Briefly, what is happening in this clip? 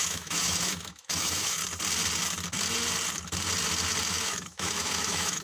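Portable bottle mini blender running while blending a dragon fruit shake.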